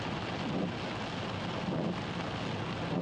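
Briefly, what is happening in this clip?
Heavy rain falling on a car's roof and windscreen, heard from inside the moving car: a dense, steady hiss and patter that does not let up.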